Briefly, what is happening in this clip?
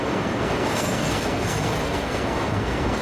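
R46 subway train approaching and entering an underground station.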